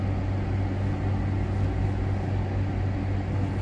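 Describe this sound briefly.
Steady low hum with a faint even hiss: background room noise with no distinct sounds.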